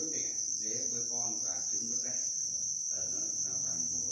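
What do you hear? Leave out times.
A dense chorus of many farmed black crickets (two-spotted crickets) chirping without a break, a steady high trill from the breeding bins.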